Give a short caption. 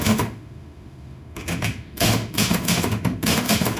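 Litton Royal 203 manual portable typewriter being typed on at a steady pace: fast runs of key and typebar strikes, broken by two short pauses.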